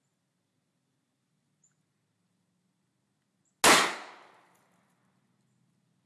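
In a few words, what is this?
handgun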